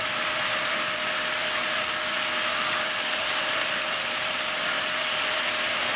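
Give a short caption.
HO scale model double-stack container train rolling past on its track: a steady, fine mechanical clicking and rattle of the small wheels over the rails, with a steady hum underneath.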